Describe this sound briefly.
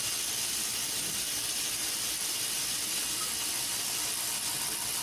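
Hurco CNC vertical mill with its spindle running and an end mill cutting linen phenolic: a steady, even machining whir and hiss, unchanging through the cut.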